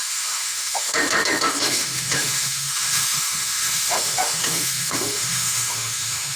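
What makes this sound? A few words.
frying food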